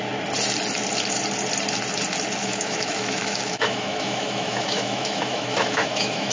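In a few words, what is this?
mortar and pestle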